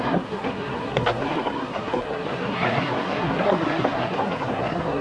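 Wooden wagons and horses working down a steep hillside: a continuous rumble and clatter of wheels and hooves, with scattered sharp knocks.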